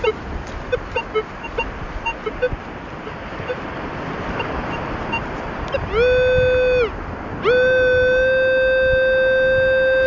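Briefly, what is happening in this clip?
Minelab Vanquish metal detector target tones. Short blips come early.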